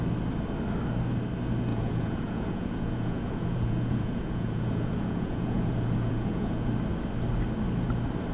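Steady low hum with a faint hiss: room tone, unchanging throughout.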